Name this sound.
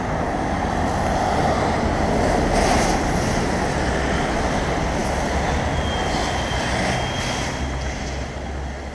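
wind noise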